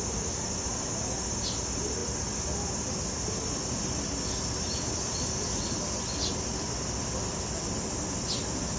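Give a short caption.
Insects chirping.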